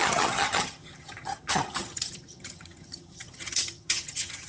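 Paper packaging rustling loudly as it is opened, then a sharp knock about one and a half seconds in and a few light plastic clicks as a plastic clothes-peg hanger is handled.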